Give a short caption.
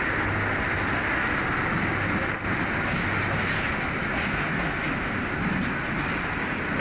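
Passenger coaches of an arriving express train rolling past along the platform.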